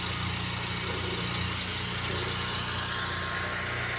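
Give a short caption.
An engine idling steadily, with an even low hum.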